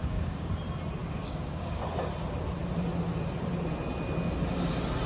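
NJ Transit Arrow III electric multiple-unit train approaching, a steady low rumble of wheels and motors growing slowly louder.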